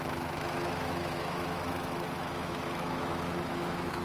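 John Deere Hydro 175 ride-on lawn tractor's Kawasaki engine running steadily as the tractor mows the lawn.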